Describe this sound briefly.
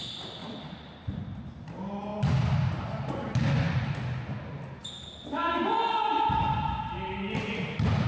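A basketball bouncing again and again on an indoor gym court, the sharp hits echoing around the large hall, with sneakers squeaking on the floor now and then.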